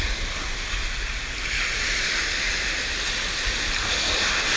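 Small surf breaking and washing up a sandy beach, a wash of foam building near the end, over a low wind rumble on the microphone.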